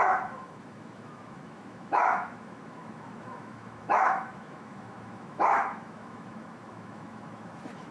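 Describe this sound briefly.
A dog barking in groups of one to three short barks.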